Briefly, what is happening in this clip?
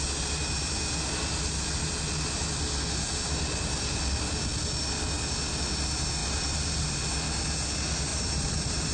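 Jet aircraft engines at an airport running steadily: a whine and rumble with several held tones.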